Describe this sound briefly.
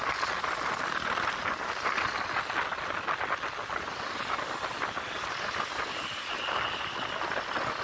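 Wind rushing over the microphone of a moving motorbike, mixed with the steady running of the small motorbikes and scooters riding alongside.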